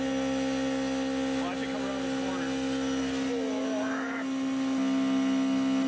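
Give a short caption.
CNC vertical milling machine cutting a pocket in 1018 steel with a 5/8-inch carbide roughing end mill under flood coolant: a steady machine drone at one pitch with overtones.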